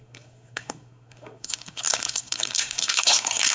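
Foil wrapper of a hockey trading-card pack being torn open and crinkled by hand, a dense crackle starting about halfway in, after a couple of faint clicks.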